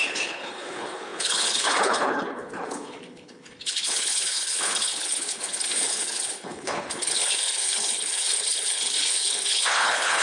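Hand chain hoist being hauled hand over hand to lift a steel water tank, its chain rattling steadily through the hoist from about three and a half seconds in, with a brief pause a few seconds later. Before that, the heavy tank is shifted by hand, with scraping and knocking.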